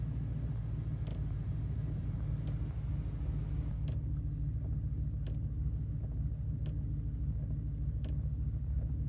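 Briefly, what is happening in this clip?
Vehicle engine and road noise heard from inside the cab while driving slowly.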